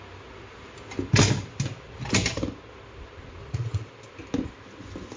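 Handling noise as a Hikvision DVR is taken apart: its plastic cover and metal base knock and clatter, loudest in two bursts about one and a half and two and a half seconds in, followed by a couple of lighter single knocks.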